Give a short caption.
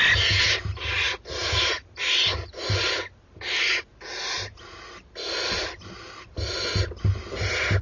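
Barn owl chicks giving their hissing, snore-like begging calls.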